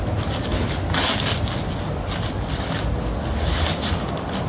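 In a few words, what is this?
tarp rustling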